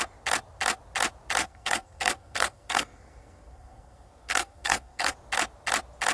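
Canon 80D DSLR shutter firing in continuous bursts, about three shots a second: a run of about ten shots, a pause of a second and a half, then another run of about seven.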